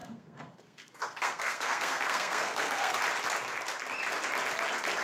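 Room full of people applauding, the clapping coming in suddenly about a second in and then continuing steadily and loudly.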